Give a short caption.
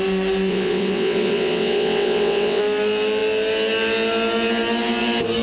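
Race car engine heard from inside the cockpit, running at high revs lap after lap: the pitch climbs slowly.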